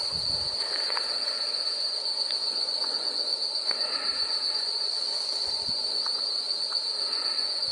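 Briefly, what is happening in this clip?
Insect chorus: a steady, high-pitched, finely pulsing trill, with a few faint short chirps here and there.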